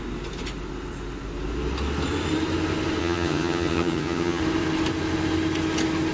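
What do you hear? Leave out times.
Doosan DX225LCA crawler excavator's diesel engine running.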